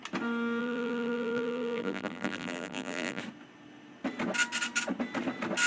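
Apple ImageWriter II dot-matrix printer printing. A steady buzzing pass comes first; then about one and a half seconds in it breaks into an irregular rattle, and about three and a half seconds in it turns into louder, dense clicking and chattering.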